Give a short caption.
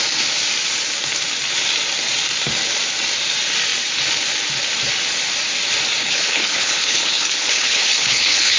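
Beef tenderloin steak sizzling steadily in a smoking-hot frying pan, freshly turned to sear the other side.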